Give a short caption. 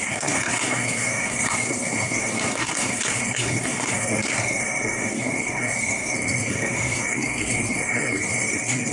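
Chicken pieces and onions sizzling in a wok.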